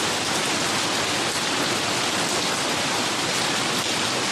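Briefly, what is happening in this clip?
Steady rain falling, with scattered drop ticks in an even hiss.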